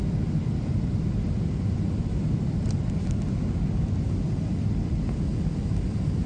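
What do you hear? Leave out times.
Steady low rumble of a jet airliner's engines and airflow heard inside the cabin during the landing approach and rollout.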